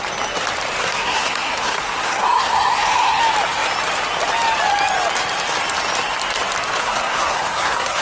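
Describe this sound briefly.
Large concert crowd applauding and cheering, with individual shouts and screams rising above the clapping now and then.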